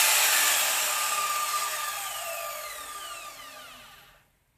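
Modern M3700B 7-inch aluminium-cutting miter saw's 900 W motor and blade running free with no cut, then winding down after switch-off: its whine falls in pitch and fades until it stops about four and a half seconds in.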